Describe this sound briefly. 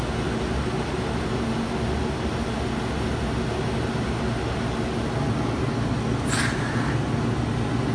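Steady low rumble and hum inside a moving Ferris wheel gondola.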